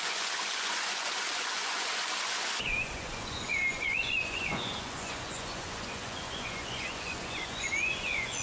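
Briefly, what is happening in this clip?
Mountain stream cascading down a rocky waterfall, a steady rush of water.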